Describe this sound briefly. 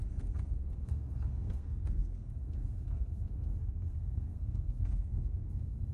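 Car driving along a street heard from inside the cabin: a steady low rumble of engine and road noise, with a few faint clicks.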